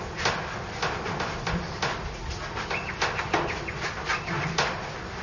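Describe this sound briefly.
A steady high-pitched insect drone, with scattered soft clicks and thuds from a horse and a person walking on a sand arena floor.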